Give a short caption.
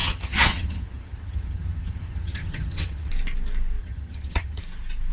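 Small metal jewellery handled in the fingers.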